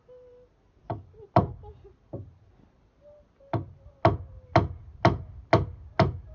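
Hammer striking a wooden board: a few scattered blows, then six steady blows about half a second apart.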